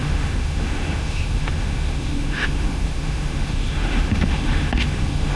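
Outdoor ambience: a steady low rumble with faint bird calls, and a few sharp clicks or taps, the loudest a little after four and a half seconds in.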